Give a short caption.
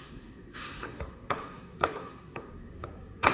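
Kitchen cookware and utensils being handled.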